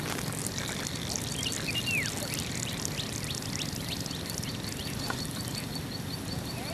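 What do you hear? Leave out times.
Water sloshing and lapping close around an angler floating in an inner tube.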